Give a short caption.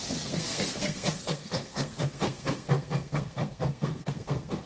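Great Western Railway pannier tank locomotive No. 6412 and its train passing and moving away.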